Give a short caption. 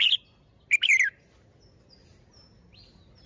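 Red-whiskered bulbul singing.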